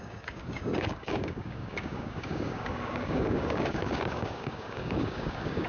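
Wind blowing across a phone microphone, with rustling and scattered knocks as the phone is moved around.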